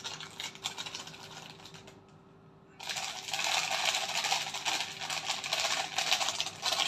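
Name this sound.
plastic bag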